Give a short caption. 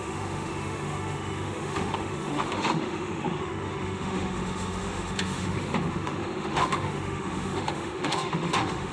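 JCB 3DX backhoe loader's diesel engine running steadily while the backhoe works, with scattered knocks and scrapes as the bucket digs through stony soil.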